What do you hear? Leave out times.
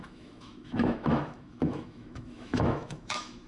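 Locking tabs of a plastic snap-lid food storage container being unclipped: a series of sharp plastic snaps and clicks, some in quick pairs.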